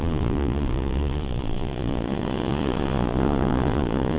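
Ocean surf breaking and washing up the beach, with wind buffeting the microphone in a steady low rumble.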